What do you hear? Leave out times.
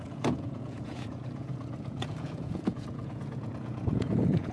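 Small boat engine running steadily.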